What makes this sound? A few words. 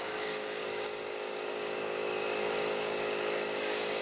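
pressure washer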